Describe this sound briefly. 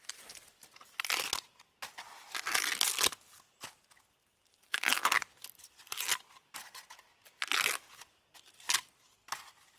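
Sheaths being torn off fresh bamboo shoots by hand.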